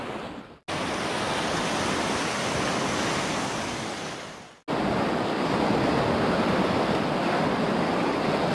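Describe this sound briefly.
Whitewater rapids rushing and splashing around a kayak, heard close up from the boat.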